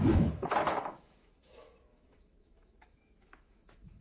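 A heavy old wooden plank scraped and knocked about on a concrete floor, loud for about a second at the start, then a softer scrape and a few light knocks as the wood is handled.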